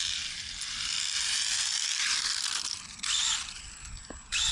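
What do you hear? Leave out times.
Radio-controlled drift car's electric motor and drivetrain whining, rising and falling in pitch as it accelerates and slides across asphalt, with tyre scrub. It makes two passes.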